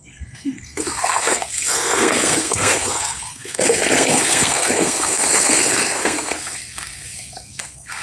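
Water splashing and sloshing as someone wades through the shallow, grassy edge of a creek, with a sharp click about two and a half seconds in. The splashing starts about half a second in and dies down near the end.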